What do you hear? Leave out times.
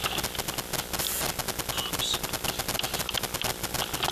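Roomba robot vacuum running, heard from a camera riding on top of it: a fast, even clicking rattle over a faint steady hum, with a few louder clicks.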